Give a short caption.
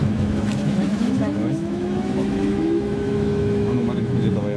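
Trolleybus traction motor whining as the vehicle accelerates, heard inside the passenger cabin.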